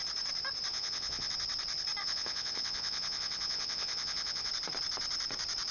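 Crickets trilling steadily in the dark, one high, even, finely pulsing chirr. A few faint short blips sound about four and a half to five and a half seconds in.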